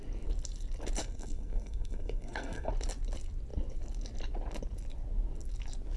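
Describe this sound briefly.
Close-miked chewing of a mouthful of Samyang Carbo spicy instant noodles, with many wet mouth clicks and smacks and an occasional crunch.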